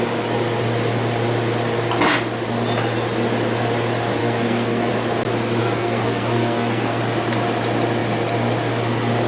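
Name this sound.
machine hum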